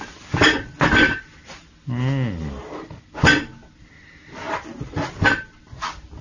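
Unpacking noises: bubble wrap rustling and a cardboard eyepiece box handled and set down on a tabletop, with several sharp knocks, the loudest about one and three seconds in. A brief low sound falling in pitch comes about two seconds in.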